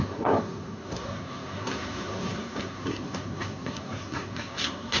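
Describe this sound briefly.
Kitchen handling sounds around a plastic mixing bowl.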